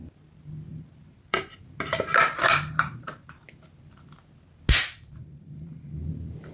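Parts of an Akkar Churchill 206 over-and-under shotgun, its barrels and wooden fore-end, being handled: a cluster of knocks and clicks about two to three seconds in, then one sharp, loud click about five seconds in.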